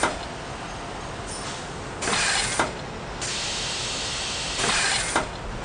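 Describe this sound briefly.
Three short bursts of hissing, each ending in a sharp click, over a steady background hiss.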